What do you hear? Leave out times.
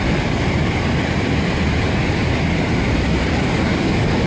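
Small sea waves washing in over the wet sand at the water's edge, a steady wash of surf with no single wave standing out.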